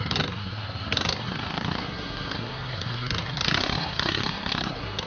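Suzuki ATV engine running under load as the quad crawls over rocks in a creek bed, its pitch rising about a second in and then holding steady.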